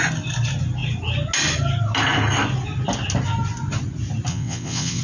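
Sharp metallic clicks and clinks from a mechanical screen-stretching frame being turned to tension silkscreen mesh, with one louder knock about one and a half seconds in, over a low steady hum.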